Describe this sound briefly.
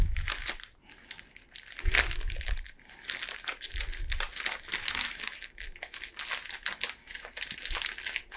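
Plastic packet of dried macaroni crinkling and rustling as it is handled and opened.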